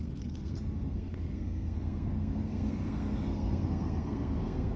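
A vehicle's engine running as it drives slowly past, its hum swelling a little through the middle.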